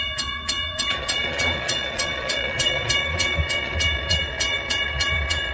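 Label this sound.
crossing bell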